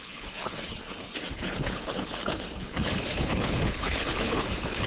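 Wind buffeting the microphone while a mountain bike rattles and knocks over a rocky dirt track, growing louder about one and a half seconds in.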